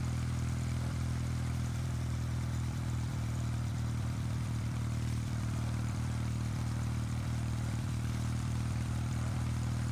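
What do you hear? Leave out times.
Kawasaki W800 Street's air-cooled 773 cc parallel-twin engine and stock exhaust running at a steady, unchanging engine speed, with no revving or gear changes.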